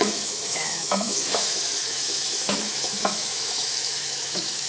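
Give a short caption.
Chunks of mutton frying in a steel pot, sizzling steadily while being stirred and turned with a wooden spoon. Frequent short knocks of the spoon against the pot run through the sizzle.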